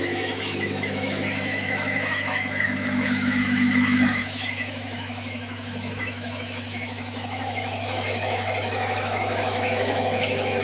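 Vibratory bowl feeder with linear track and hopper running: a steady electromagnetic buzzing hum with small metal parts rattling and rubbing as they are fed along. Part of the low hum drops away about four seconds in.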